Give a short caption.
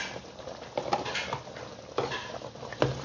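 Pot of goat curry in coconut milk simmering while a ladle stirs it, scraping and knocking irregularly against the pot over soft bubbling.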